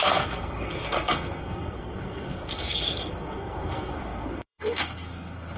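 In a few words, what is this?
plastic toy track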